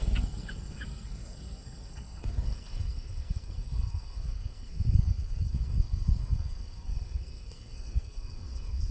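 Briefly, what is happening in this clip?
Steady high-pitched drone of insects, held on two even pitches throughout.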